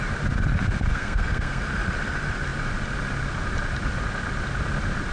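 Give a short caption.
Steady hum of a small fishing boat's motor.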